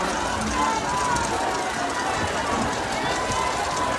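Indistinct, untranscribed talking voices over a steady background noise.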